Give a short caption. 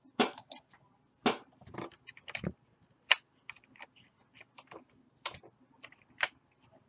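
Irregular sharp clicks and taps at a computer, a dozen or more.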